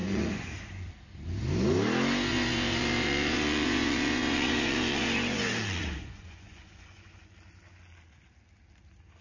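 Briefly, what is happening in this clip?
Ram 1500 pickup's engine revving hard in two long rising and falling pulls as it tries a burnout on ice, its wheels spinning.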